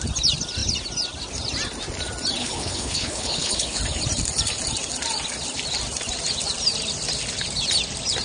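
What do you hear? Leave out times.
A flock of house sparrows chirping without pause, many short, high chirps overlapping one another.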